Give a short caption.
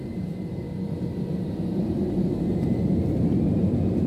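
Jet airliner's engines and rolling noise heard from inside the passenger cabin while the plane moves along the runway.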